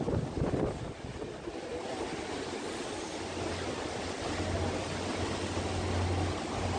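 Wind and water rushing past a river tour boat, with a few gusts on the microphone about half a second in. A steady low engine hum from the boat comes up and grows stronger from about halfway through.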